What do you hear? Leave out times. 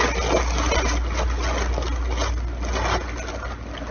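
Soft rustling, scraping and light taps of hands feeling and turning over a small object, a pair of glasses.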